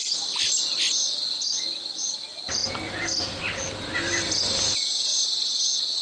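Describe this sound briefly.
Small birds chirping, many short high calls in quick irregular runs.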